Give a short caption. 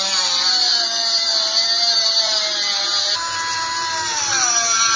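Cordless rotary tool grinding and cutting the sprues off a cast aluminium toy car: a high whine whose pitch sags as the bit bites into the metal.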